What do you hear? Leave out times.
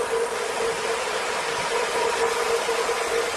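Large horizontal band sawmill running with its blade cutting lengthwise through a giant log.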